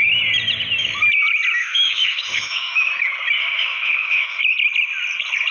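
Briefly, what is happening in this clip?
Orange-headed thrush singing continuously in rapid, varied, warbling phrases over the steady rush of a waterfall.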